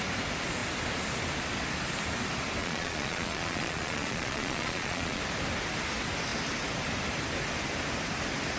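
Small waterfall cascading over boulders: a steady, even rush of water.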